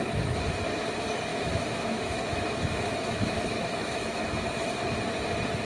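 Steady hum of a room air conditioner, with faint scratching of a pen writing on paper.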